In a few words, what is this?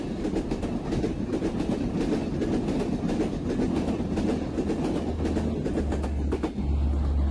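train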